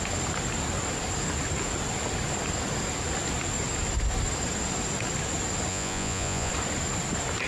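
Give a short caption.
Insects droning with a steady high whine.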